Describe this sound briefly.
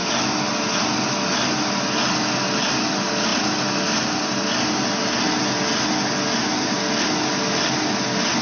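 Cummins diesel generator set cold-starting.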